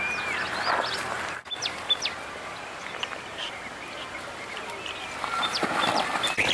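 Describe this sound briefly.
Leaves and branches rustling in several bursts as someone pushes through undergrowth, with short bird chirps in the quieter stretches between.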